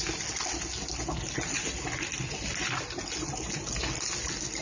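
Diced chicken sizzling in oil in a cast-iron skillet while it is stirred with a spatula, with scattered light scrapes and clicks of the spatula against the pan.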